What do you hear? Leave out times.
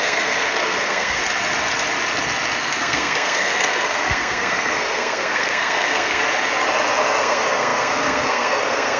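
Shark Rotator Professional Lift-Away upright vacuum running steadily with a high whine, pulling up a test mix of crunchy debris and fluff.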